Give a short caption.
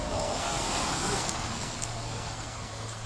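Jeep Grand Cherokee on 37-inch tyres driving through a shallow river. Its engine grows louder as it approaches, with water churning and splashing around the wheels.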